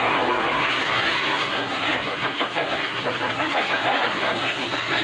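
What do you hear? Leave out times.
Pet blow dryer running steadily: a motor hum under a rush of air that swells and eases as it is moved.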